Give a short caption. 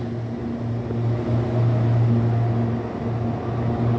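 CPTM series 7000 electric train pulling out, with a steady electric hum from its traction and rooftop air-conditioning equipment and a faint whine that rises as it gathers speed.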